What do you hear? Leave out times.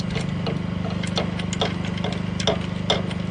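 Light clicking of a hand wrench starting the bolts.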